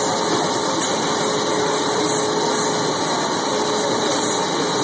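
Steady cabin noise inside a streetcar, an even wash of running sound with a faint constant hum and no breaks.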